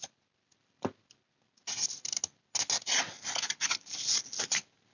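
Paper picture-book pages being handled and turned: a light tap and a knock, then about three seconds of rustling and scraping of paper.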